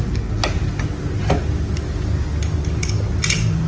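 A few sharp, separate clicks from a Yamaha DSP-AX1900 AV receiver as its front-panel controls are worked to switch the input source.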